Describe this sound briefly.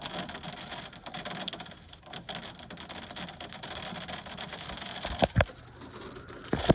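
Heavy rain pouring steadily, rising and falling in intensity.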